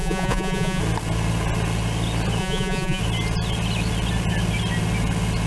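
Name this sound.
golf club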